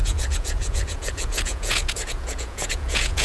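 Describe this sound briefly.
Ferro rod (fire steel) scraped repeatedly with a striker over birch-bark tinder: a quick, uneven run of short rasping strokes over a low rumble.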